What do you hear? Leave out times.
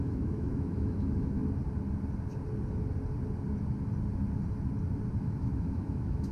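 Boeing 737 MAX's CFM LEAP-1B jet engines idling on the ground, heard from inside the cabin as a steady low rumble.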